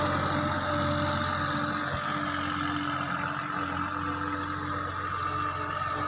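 Sonalika mini tractor's engine running steadily as it drives in a loop, fading a little as it moves away and growing louder again near the end as it comes back.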